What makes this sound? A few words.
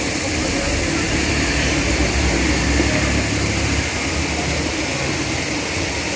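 ambience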